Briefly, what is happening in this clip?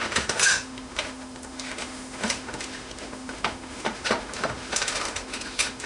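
Irregular small plastic clicks and rattles of wire connectors being unplugged and wiring handled inside an opened CD changer chassis, with a faint steady hum underneath.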